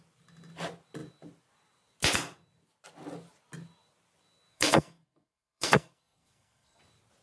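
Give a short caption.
Pneumatic brad nailer firing brads into a wooden frame strip.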